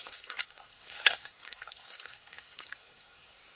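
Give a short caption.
Water pouring, trickling and sloshing around a perforated plastic fish container at the lake's surface.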